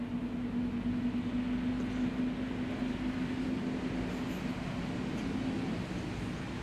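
A running vehicle engine: a steady low hum over a rumble, the hum fading out about six seconds in.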